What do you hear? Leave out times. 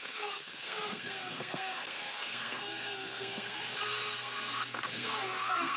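Angle grinder with a sanding disc running and sanding wood: a steady hissing grind with a whine that wavers in pitch as the disc is pressed into and eased off the piece, with a few light knocks.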